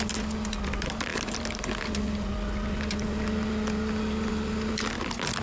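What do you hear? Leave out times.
Steady hum of a bucket truck's running engine.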